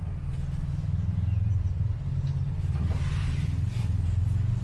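Steady low rumble inside a moving cable car gondola as it rides along the cable, with a short hiss about three seconds in.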